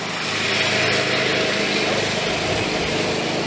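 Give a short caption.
An engine running steadily.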